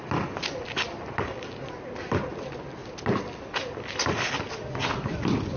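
A basketball bouncing on a concrete driveway during dribbling, with sharp, irregular bounces about once a second, and sneakers shuffling between them.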